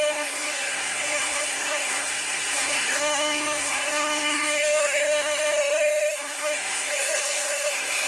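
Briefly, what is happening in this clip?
Multi-head rotary-axis CNC wood router running, its row of spindles carving turning wooden blanks. The spindles make a steady pitched tone over the noise of the bits cutting wood.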